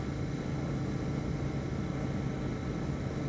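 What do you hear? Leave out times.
Royal Enfield Continental GT 650's parallel-twin engine cruising steadily under way: an even drone that holds one pitch, with road and wind noise.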